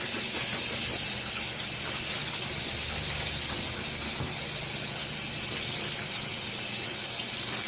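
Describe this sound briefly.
Kitchen faucet running a steady stream into a stainless steel sink, a bright, even hiss.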